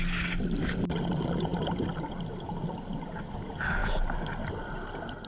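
Scuba diver's exhaled bubbles from the regulator, heard underwater as a muffled rumbling and bubbling with scattered crackles, a louder burst about three and a half seconds in, fading away near the end.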